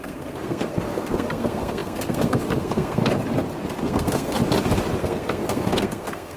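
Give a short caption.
Wind buffeting the microphone and water rushing and splashing along a small sailboat's hull as it beats into a breeze and whitecapped waves.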